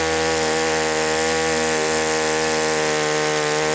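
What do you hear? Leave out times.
Handheld power drill running steadily, cutting out spot welds along the steel body seam of a FIAT Dino.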